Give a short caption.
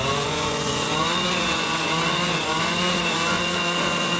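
Two-stroke chainsaw cutting into a large log.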